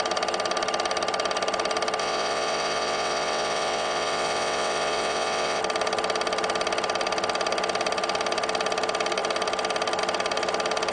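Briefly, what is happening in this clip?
Steady mechanical whirr and hum of a running film projector, with no changes and no other sound.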